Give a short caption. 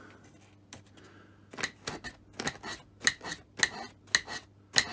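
Hand scraper rough-scraping the cast-iron underside of a Myford Super 7 tailstock base.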